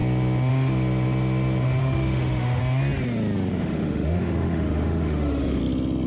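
Gas-powered ice auger engine running at high speed as the auger drills a hole through lake ice; its speed drops about three seconds in and wavers lower for the rest of the hole.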